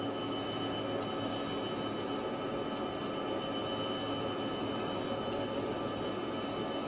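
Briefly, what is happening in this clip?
Cabin noise of a Bombardier CRJ200 in flight, heard from a window seat: the rear-mounted General Electric CF34 turbofans give a steady roar with a constant whine of several held tones, unchanging throughout.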